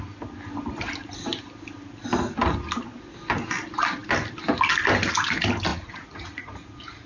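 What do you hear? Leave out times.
Water splashing and sloshing in a stainless steel kitchen sink as toddlers slap the water and handle bath toys, in irregular bursts with short knocks between quieter moments.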